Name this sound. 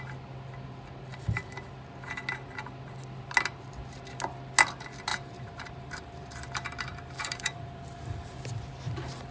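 bolts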